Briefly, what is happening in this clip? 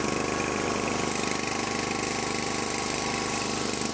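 Snapper zero-turn mower engine running steadily as the mower is driven and shifted with its joystick; the owner says it runs great.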